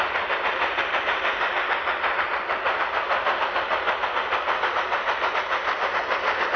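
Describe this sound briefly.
NGG16 narrow-gauge Garratt steam locomotive working hard under load, its exhaust beating in a fast, even rhythm with the sound of the train rolling.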